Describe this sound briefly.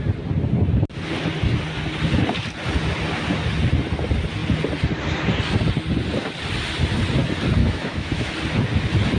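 Outboard-powered longboat under way on a river: the motors run steadily under rushing water, with heavy wind buffeting on the microphone.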